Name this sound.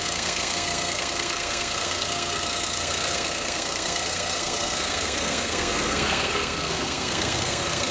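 car engine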